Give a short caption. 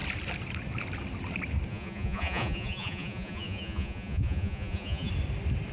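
Swimming-pool water sloshing and lapping, with scattered small splashes and a faint steady hum underneath.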